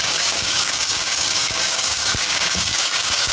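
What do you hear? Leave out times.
Raw chicken pieces sizzling in hot oil in a non-stick wok, a steady frying hiss.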